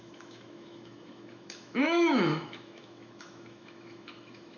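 A man chewing a fried beef dumpling, with a few faint wet mouth clicks, and a short hummed "mmm" about two seconds in whose pitch rises and falls.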